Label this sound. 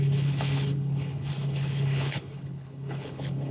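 toggle switch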